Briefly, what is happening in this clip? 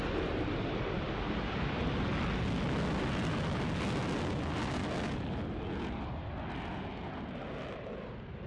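Fighter jet flying past overhead: a loud, rough rush of jet engine noise that slowly fades as the aircraft moves away.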